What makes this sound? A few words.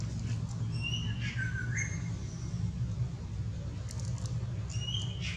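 bird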